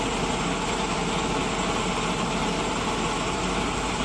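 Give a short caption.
Heavy vehicle engine idling steadily, an even mechanical drone that holds at the same level throughout.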